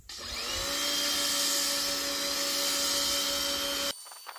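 Harbor Freight Portland 1750 psi electric pressure washer starting up with a quick rising whine, then running steady under the hiss of the foam cannon spraying. It cuts off suddenly a little after four seconds in.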